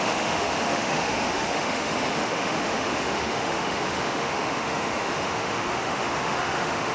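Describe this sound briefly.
Waterfall rushing over rocks: a steady, even roar of falling white water.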